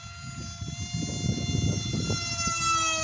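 Brushless electric motor of a handmade RC Sukhoi jet model whining steadily in flight, its pitch dropping in the last second or so as the plane passes. An irregular low rumble, typical of wind on the microphone, runs underneath.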